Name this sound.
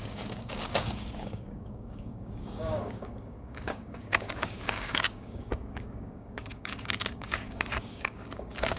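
cordless drill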